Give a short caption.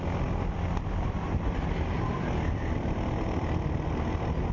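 Racing kart's engine running at race pace, recorded on board the kart, loud and continuous, its note rising and falling through the corners.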